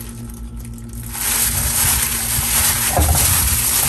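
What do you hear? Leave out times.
A gloved hand tossing oiled, spiced potato slices in a ceramic bowl: the disposable plastic glove crinkles while the wet slices squish and slide against each other, in spells broken by short pauses.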